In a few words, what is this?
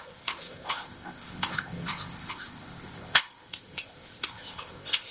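griddle frying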